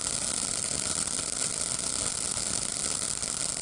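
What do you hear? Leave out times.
Consumer firework fountain burning.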